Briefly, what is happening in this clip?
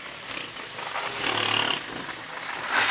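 Electric drill with a core bit grinding through a masonry wall: a steady motor whine and grinding, with two louder, harsher stretches of grinding.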